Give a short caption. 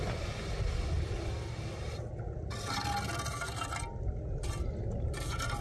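Stones scraping and rubbing as rough rocks are packed and set by hand, in repeated rough scrapes with short breaks between them, over a steady low rumble.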